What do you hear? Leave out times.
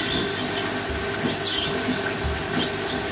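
Beko front-loading washing machine tumbling rubber sandals and dog toys in water.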